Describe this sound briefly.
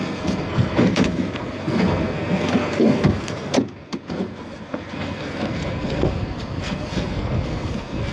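Water lapping against a small boat's hull with wind, and scattered clicks and knocks of gear being handled on the deck.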